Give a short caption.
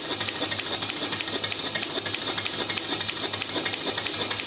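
Hasbroucke V2 Simple model marine steam engine, a two-cylinder V, running steadily on compressed air from a small tank. It makes a rapid, even mechanical clatter under a steady hiss.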